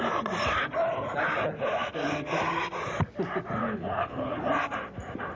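Dogs up close, breathing hard in quick repeated breaths, with a brief whine about three seconds in.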